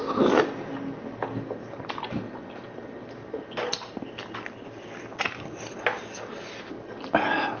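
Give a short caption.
Close-miked chewing and biting of battered, deep-fried quail and chicken eggs (kwek-kwek and tokneneng). Irregular wet smacks and clicks.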